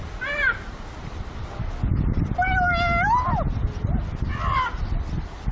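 Female Eclectus parrot calling three times: a short arched call, then a longer held call that bends up and drops off at its end about halfway through, then another short call.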